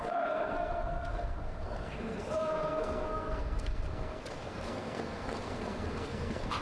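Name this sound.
human voice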